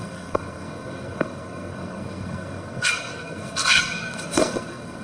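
Tennis ball bounced twice on the court before a serve, then a sharp crack of the racket striking the ball on the serve, just before four and a half seconds in. Two short scratchy noises come shortly before the hit.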